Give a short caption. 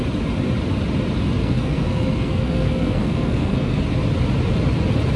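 Touchless car wash dryer blowers blasting air over the car, heard from inside the cabin.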